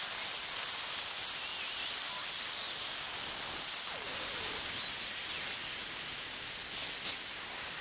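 Small high-speed drill in a drill stand boring into a beech-wood ball: a steady high whine over hiss, its pitch dipping briefly a few times as the bit bites into the wood.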